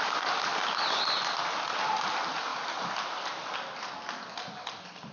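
Audience applause dying away: dense clapping at first, fading steadily and thinning to a few scattered single claps near the end.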